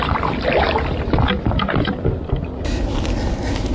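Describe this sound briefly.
Fishing gear being unpacked and handled.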